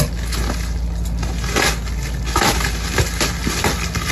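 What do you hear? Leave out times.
Cardboard box and packaging being opened and handled by hand: irregular rustling and scraping with scattered sharp knocks.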